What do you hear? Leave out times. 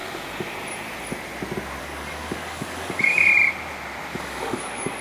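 Aerial fireworks going off, a run of irregular sharp bangs and pops over a steady hiss.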